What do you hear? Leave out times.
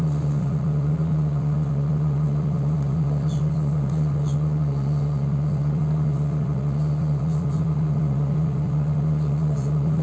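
Steady low drone of a city bus in motion, heard from inside the passenger cabin.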